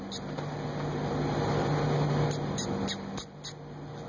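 A puppy mouthing and tugging at a sneaker and its laces: scattered soft clicks and rustles, a cluster of them a little past halfway, over a steady low hum.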